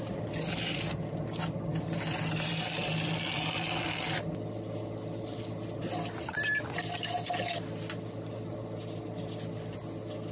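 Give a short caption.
Notched steel spreader scraping and combing wet thinset mortar across a wall: a run of short, irregular wet scrapes over a steady low hum.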